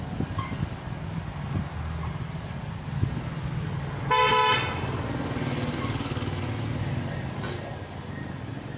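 A vehicle horn gives one short honk about four and a half seconds in, over a steady high hiss.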